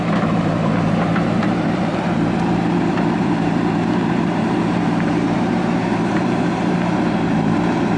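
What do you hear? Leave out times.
JCB 3DX Super backhoe loader's diesel engine running steadily while the backhoe arm digs and swings, with a few sharp knocks from the digging.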